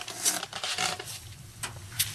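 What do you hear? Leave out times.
Close-up rustling of bedding and a hand-held camera being handled, with many small clicks and scrapes.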